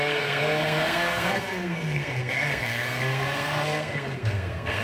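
Demolition derby compact cars' engines revving hard, held high at first, then dropping and climbing again several times as the cars push and shove in the dirt.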